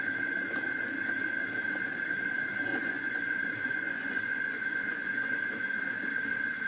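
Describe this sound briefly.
H0 scale model steam locomotive running with its train along the layout track: a steady whine over the rumble of the wheels on the rails.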